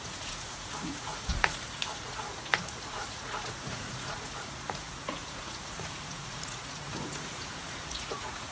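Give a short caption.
Chopped garlic frying in hot oil in a wok.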